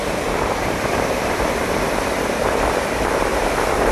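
Sea surf breaking and washing on the shore, a steady rushing that grows a little louder toward the end, with wind rumbling on the microphone.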